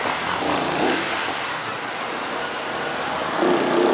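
Road traffic on a flooded street. Near the end, a vehicle's engine grows louder and rises slowly in pitch as it accelerates.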